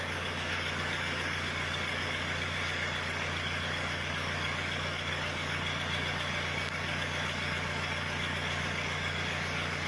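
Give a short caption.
Diesel engine of an ACE FX150 pick-and-carry hydraulic crane running steadily while its boom lifts a steel crane girder, the pitch shifting slightly a couple of times.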